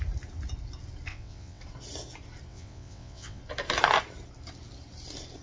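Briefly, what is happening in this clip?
Metal tongs clicking and scraping on a tabletop grill's wire grate as grilled pork pieces are moved, with scattered light clinks.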